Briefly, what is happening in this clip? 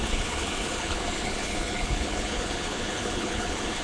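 Steady background hum and hiss of a room, like a running fan.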